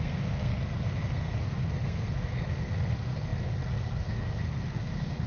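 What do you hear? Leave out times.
Weight-shift microlight trike in steady cruise: its engine and pusher propeller drone evenly with a faint high whine, under a constant rush of wind over the microphone.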